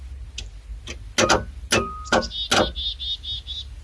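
Automatic battery isolator's relay clicking several times in quick, uneven succession while it is being wired up: it is already energised and trying to switch. A brief steady tone and a short high warbling trill sound between the clicks.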